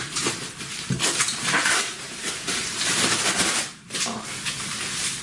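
Bubble wrap crinkling and rustling as it is pulled off a wrapped bundle. The sound is strongest in the middle and drops out briefly about four seconds in.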